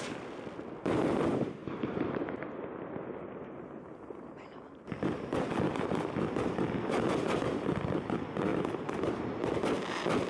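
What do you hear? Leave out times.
A 288-shot, 25 mm Lesli 'Mammoth' firework cake firing shot after shot in rapid succession, with launches and bursts running together.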